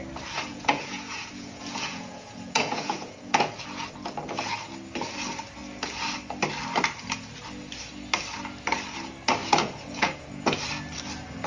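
Wooden spatula scraping and knocking against a non-stick frying pan as fried chicken wings are stirred and tossed in melted butter, with a light sizzle underneath. The scrapes come irregularly, about once a second.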